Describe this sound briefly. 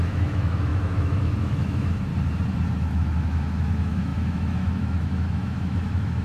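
Diesel engine of a motor grader running steadily, its low sound slowly fading as the machine moves away.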